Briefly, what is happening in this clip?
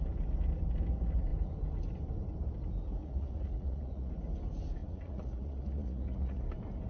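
A sedan driving slowly on a rough gravel track, heard as a low rumble that gradually fades.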